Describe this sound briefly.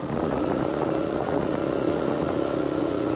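Motorcycle engine running on the move.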